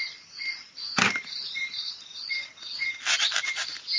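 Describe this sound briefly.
Plastic toy fruit pieces being handled and pulled apart at their Velcro joins: sharp plastic clicks and knocks and a few short Velcro rasps. Underneath runs a steady, evenly repeating insect chirping with occasional bird calls.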